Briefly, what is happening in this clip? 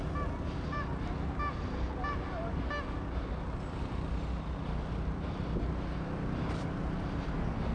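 Street traffic going by: a steady rumble of engines and tyres.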